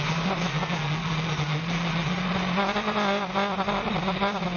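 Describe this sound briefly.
Engine of an off-road vehicle under way on sand.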